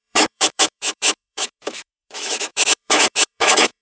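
Scratchy writing strokes on paper, about a dozen quick strokes of varying length, the later ones longer and louder, drawing out a handwritten title.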